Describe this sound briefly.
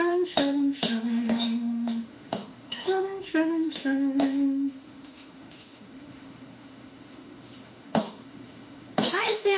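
Forks clinking and scraping in irregular clicks against a dish while shredding cooked rotisserie chicken.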